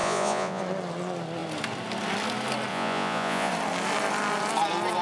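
Several racing car engines running hard on a dirt track, their pitch rising and falling as the cars accelerate and change gear.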